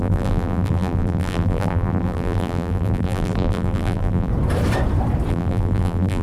Recorded on the dock on Sainte-Helène island with a Zoom H4n in stereo.